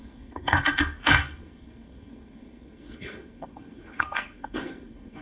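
Handset of a Bronzi retro push-button telephone being lifted off its plastic cradle: a quick cluster of sharp plastic clicks and knocks about half a second in, then a few lighter single clicks as it is handled.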